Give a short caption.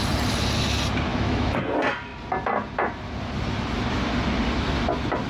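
Hand tools knocking and clinking against metal parts during shop work: irregular taps and knocks, a few of them ringing metallic clinks, over a steady background hiss.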